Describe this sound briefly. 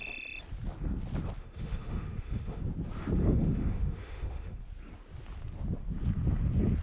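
Wind buffeting the microphone in gusts, with a low rumble that swells and fades.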